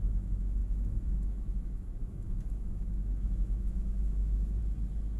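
Steady low rumble of engine and tyre noise from inside a moving vehicle cruising on a concrete highway.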